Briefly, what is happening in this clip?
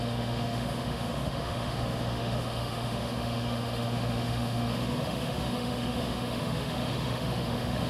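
Rice combine harvester's diesel engine running steadily, with a steady hum from its drives.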